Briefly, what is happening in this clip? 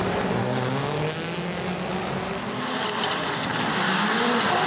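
Rally cars' turbocharged four-cylinder engines running at high revs, the pitch climbing and dropping again and again as the drivers change gear and lift off.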